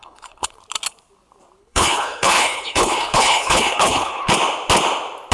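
An IPSC shot timer gives one short high beep as the start signal. About two and a half seconds later a handgun fires a string of about ten shots at two to three a second, with steel targets clanging from the hits.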